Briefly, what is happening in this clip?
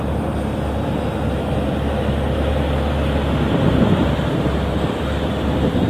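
Steady low drone of a work boat's diesel engine as it pushes a barge upstream, over a wash of churning wake water.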